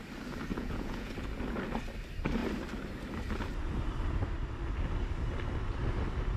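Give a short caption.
Wind rushing over an action camera's microphone while a mountain bike rolls fast down a dirt trail, with frequent clattering knocks from the bike over rocks and bumps.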